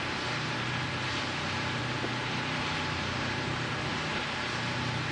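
High-speed catamaran ferry running at about 28 knots: a steady low engine drone under an even rush of bow spray and wash.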